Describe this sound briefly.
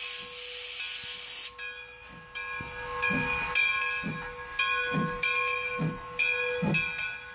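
Steam locomotive No. 17 starting off with its train: a loud, steady hiss of steam venting at the cylinders, under which slow exhaust chuffs gradually quicken.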